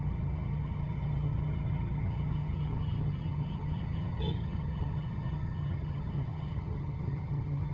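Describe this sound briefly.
Motorcycle engines running at low speed in a group ride, heard from the rider's own bike: a steady low rumble.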